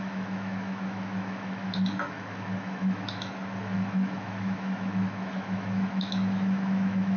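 Computer mouse clicking four times, single sharp clicks spaced a second or more apart, over a steady low hum.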